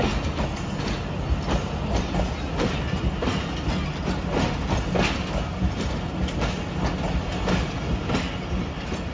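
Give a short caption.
Pakistan Railways passenger coaches rolling past close by, their wheels clicking quickly over the rail joints above a steady rumble.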